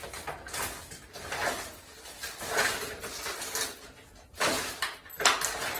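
Rummaging: things being handled and moved about, an irregular series of rustles and knocks with the sharpest knocks about four and a half and five and a half seconds in.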